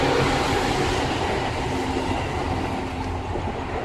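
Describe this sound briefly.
JR 205 series electric commuter train pulling away from the platform: its traction motors whine, rising steadily in pitch as it accelerates, over the rumble of the wheels.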